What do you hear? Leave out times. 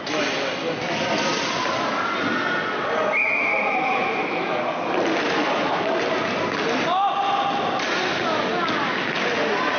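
Inline hockey play on a wooden court: irregular clacks and thuds of hockey sticks and skates on the floor and knocks against the rink boards, scattered through the whole stretch.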